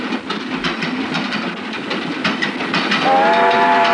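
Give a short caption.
A train approaching, its wheels clacking over rail joints and growing louder.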